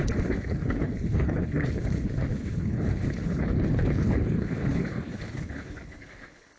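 Mountain bike rattling down a rocky trail: tyres crunching and clattering over loose stones, with wind buffeting the microphone. The noise dies away over the last two seconds as the bike slows to a stop.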